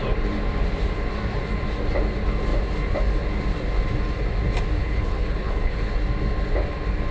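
Gornergrat Bahn rack (cog) railway train running uphill, heard from the driver's cab: a steady low rumble of wheels and rack gear with a constant hum. There is a single sharp click about five seconds in.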